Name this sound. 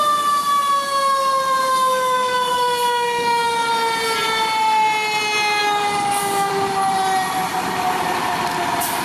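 siren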